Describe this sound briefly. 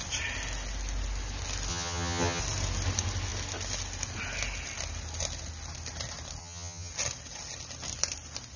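Skewered Iberico pork rib meat sizzling on a wire grill over a charcoal fire, with scattered sharp crackles.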